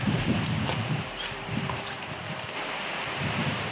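Wind buffeting the microphone, with low, irregular thuds of a person's footsteps as he walks outdoors.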